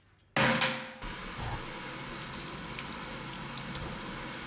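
Kitchen tap water running into a stainless steel sink as a ring is rinsed under the stream: it starts with a sudden loud burst about half a second in, then runs steadily.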